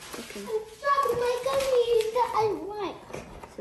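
A child's high voice, drawn out and wavering for a couple of seconds from about a second in, with no clear words. A few faint clicks come just before it.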